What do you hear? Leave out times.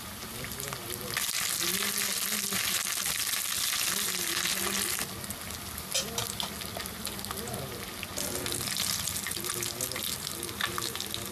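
Rava-coated fish slice shallow-frying in hot oil in a pan, sizzling and crackling.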